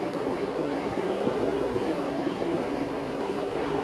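Steady, even hiss of background noise with no other events.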